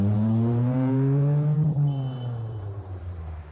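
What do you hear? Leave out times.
Maruti Suzuki Alto hatchback with a loud exhaust accelerating hard past.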